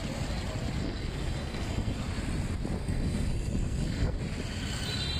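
Steady roadside noise of vehicle rumble with wind buffeting the microphone.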